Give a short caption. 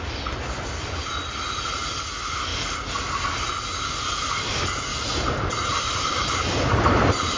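Diesel freight train passing close on curved track: the locomotive comes by and the freight wagons roll past, wheels squealing against the rails on the curve.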